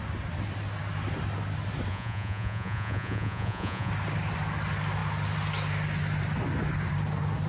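Dodge Ram 1500's 5.7L HEMI V8 idling through an aftermarket dual exhaust, a steady low rumble that grows gradually louder as the truck rolls slowly toward the tailpipes' listener.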